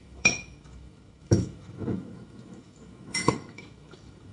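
Spoon and chopsticks clinking against ceramic noodle bowls at a meal: a short ringing clink about half a second in, a duller knock about one and a half seconds in, and another clink about three and a half seconds in.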